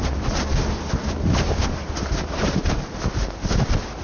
berlin: maybachufer - walking the bags: walking bag #0015 by walking hensch
walking the bags
Berlin, Germany, 1 July